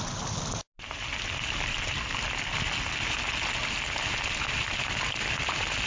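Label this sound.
rain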